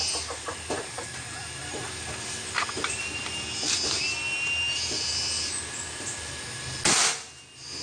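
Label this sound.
air rifle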